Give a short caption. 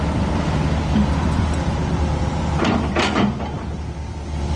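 Hitachi 200 Zaxis crawler excavator's diesel engine running steadily, with sharp knocks and clatters at irregular moments as its steel bucket digs and scrapes through dirt and broken concrete chunks.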